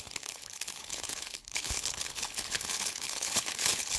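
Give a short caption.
Clear plastic packaging crinkling and crackling as it is handled and pulled open by hand, with a few brief pauses.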